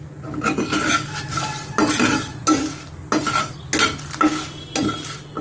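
Stainless steel spatula stirring and scraping whole cumin, fennel and coriander seeds and dried red chillies around a dry frying pan, in irregular strokes about one or two a second, some with a short metallic ring. The spices are being dry-roasted without oil.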